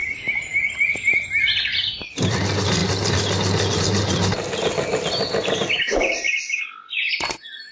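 Small birds chirping in a quick repeated series. Then a meat grinder runs with a steady motor hum and grinding noise for a few seconds as a whole fish is pushed into its hopper. A thump follows, then a few more chirps.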